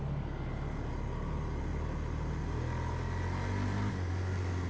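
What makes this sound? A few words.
vehicle engine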